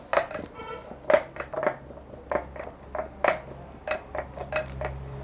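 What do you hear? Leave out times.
Hands kneading finger-millet flour and water in a steel plate: a rapid, uneven run of clinks and knocks as the hand and bangles strike and scrape the metal.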